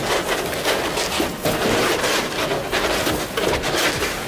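Packaging being handled: a cardboard box and its styrofoam inserts scraping, rubbing and knocking in a run of short, irregular noises.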